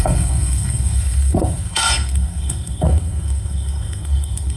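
Batter sizzling on a hot nonstick pan as it is drizzled in a lacy net pattern, over a steady low hum. A few light knocks of utensils against the pan come through, the loudest about two seconds in.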